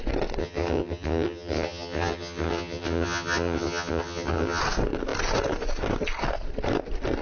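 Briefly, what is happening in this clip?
Close-miked crunching and chewing of freezer frost and crushed ice, dense and continuous, with a metal spoon scraping through the ice.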